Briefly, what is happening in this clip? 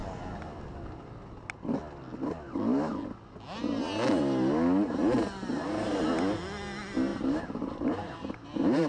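Motocross dirt bike engine heard from the rider's helmet, revving hard and dropping back over and over as the rider accelerates, shifts and backs off. Its note sweeps up and down.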